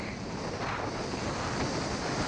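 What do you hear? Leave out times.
Rushing wind noise on the microphone of a body-worn camera, skiing downhill at speed, mixed with ski edges scraping over hard-packed, groomed snow through the turns.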